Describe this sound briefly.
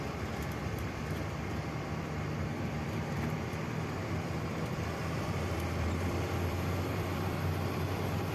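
Engine and road noise heard from inside the cab of a heavy vehicle driving through town.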